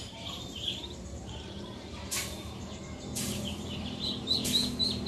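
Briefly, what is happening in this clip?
Ducklings peeping: short high chirps.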